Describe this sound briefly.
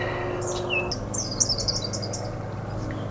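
Red-winged blackbird singing.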